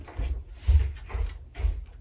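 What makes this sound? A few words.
knocking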